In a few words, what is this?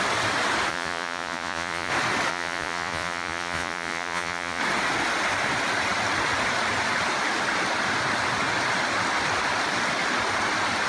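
stream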